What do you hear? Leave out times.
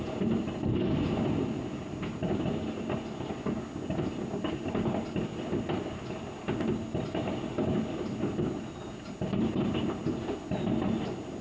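Many fireworks and firecrackers going off at once: a continuous, irregular rattle of bangs and crackles over a low rumble.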